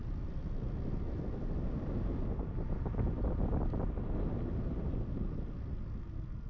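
Wind buffeting the microphone of a camera on a moving e-bike, a steady low rumble, with a faint electric motor whine that falls in pitch near the end as the bike slows.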